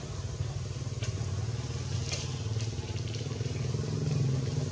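A motor engine running steadily, its pitch rising a little near the end, with a few faint clicks over it.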